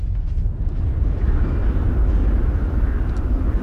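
Deep, heavy low rumble that swells about a second in and holds there. It is a dramatic build-up effect laid under slow-motion shots of a flintlock musket being aimed, just before the volley is fired.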